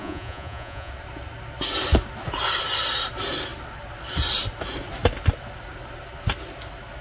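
Forceful breaths hissing out during one-arm dumbbell rows, with a few short sharp knocks: one about two seconds in, two close together past five seconds, and one more after six seconds.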